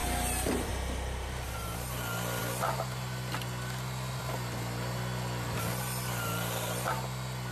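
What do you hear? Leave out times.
Dyna firewood processor's engine and hydraulics running steadily, the note dipping and wavering again and again as the machine works under load.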